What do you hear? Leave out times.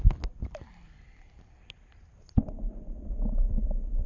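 Water handling and knocks as a hand and camera go into pond water.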